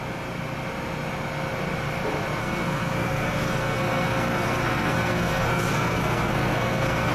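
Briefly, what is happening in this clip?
R179 subway train standing at the platform, its steady electrical and ventilation hum growing gradually louder.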